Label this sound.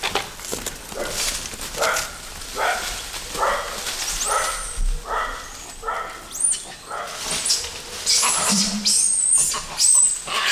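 dog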